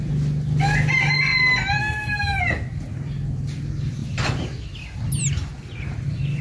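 A rooster crows once, about a second in: a pitched call of several parts lasting about two seconds, the last part falling. A steady low hum runs underneath, with a brief high chirp about five and a half seconds in.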